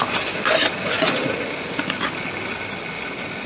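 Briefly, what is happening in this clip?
Trading cards being handled and swapped between the fingers.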